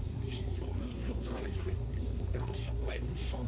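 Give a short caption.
Renault car's engine running at idle just after being started, a loud deep steady note.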